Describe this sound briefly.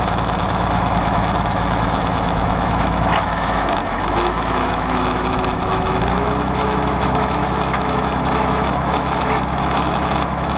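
Allis-Chalmers WD45 diesel tractor's six-cylinder engine running steadily while pulling a rollover plow.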